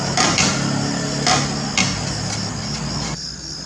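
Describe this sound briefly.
A steady, high, finely pulsing insect trill runs throughout. Over it come scattered sharp clicks and knocks as glass panes and masking tape are handled and set down on a tiled table.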